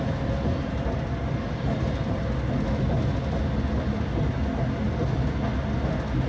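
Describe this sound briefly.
Afrosiyob high-speed train, a Spanish-built Talgo, running at speed, heard from inside the passenger car.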